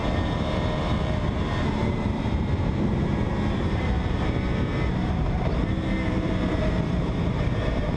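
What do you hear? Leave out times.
2009 Yamaha R1's inline-four engine under hard track riding, its revs rising and falling as the bike accelerates and shifts, over a heavy rush of wind.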